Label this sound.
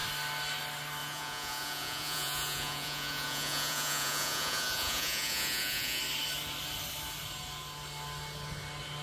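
machine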